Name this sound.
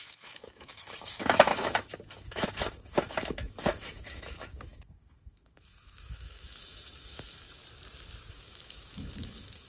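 sizzling batter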